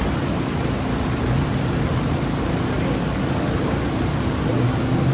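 A motor vehicle engine idling with a steady low hum, and a few brief faint high chirps near the end.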